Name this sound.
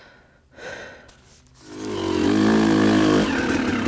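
dirt bike engine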